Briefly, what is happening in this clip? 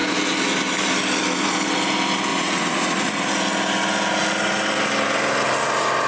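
British Rail Class 55 Deltic diesel locomotive, with its twin Napier Deltic two-stroke opposed-piston engines, running under power as it approaches and passes.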